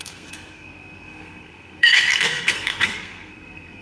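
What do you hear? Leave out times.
Glass pipettes clattering against a stainless steel pipette canister as it is handled.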